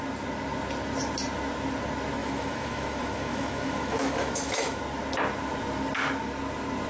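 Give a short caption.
Metal fork and spoon clinking and scraping against a ceramic bowl, in scattered sharp taps, over a steady hum.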